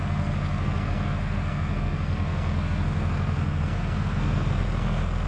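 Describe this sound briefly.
John Deere 4055 tractor's diesel engine running steadily under load, driving a New Holland FP230 forage harvester as it chops hay and blows it into a wagon.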